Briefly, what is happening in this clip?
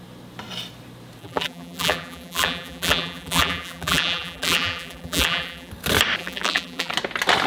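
A knife sawing through a crusty loaf of bread on a wooden cutting board: runs of quick strokes.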